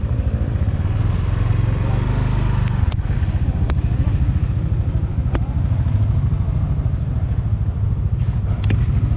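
A small engine running steadily, with a few sharp clicks over it.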